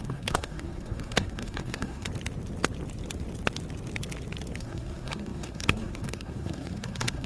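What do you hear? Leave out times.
Wood fire burning in a fireplace: a steady low rush of flame with frequent irregular crackles and pops from the burning split logs, a few of them louder, sharper snaps.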